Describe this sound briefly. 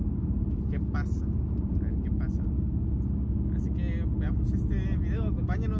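Subaru car's engine and road noise heard inside the cabin while driving.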